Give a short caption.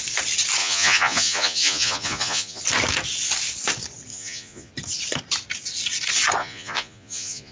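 Paper sheets rustling and sliding as printed worksheets are shuffled and a page is turned, with a few sharp crinkles.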